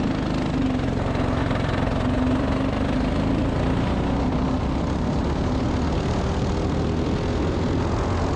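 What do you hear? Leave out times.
Go-kart's GX-clone single-cylinder four-stroke engine running hard, its pitch rising and falling as it accelerates and lifts off through the corners. Heard from onboard, with wind rumble on the microphone.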